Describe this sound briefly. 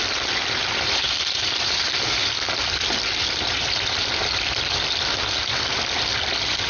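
Chicken livers and adobo sauce sizzling in a nonstick frying pan, a steady hiss of frying.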